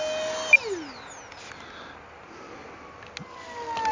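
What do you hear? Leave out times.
Electric ducted fan of a TechOne Neptune 64 mm EDF flying wing whining as the jet flies past low.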